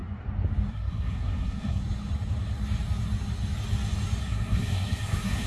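Locomotives rumbling as they roll past, a steady low engine drone with a held low tone that grows gradually louder as they approach, rail and wheel noise filling in from about half a second in.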